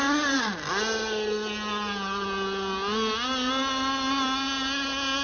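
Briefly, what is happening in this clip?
Gasoline two-stroke engine of a radio-controlled racing boat running flat out at a high whine. Its pitch drops and climbs back as the throttle is eased through turns.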